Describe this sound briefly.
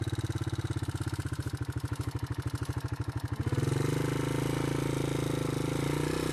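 Yamaha Moto-4 quad's single-cylinder engine running steadily under way.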